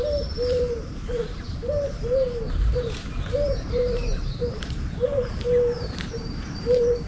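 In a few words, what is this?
dove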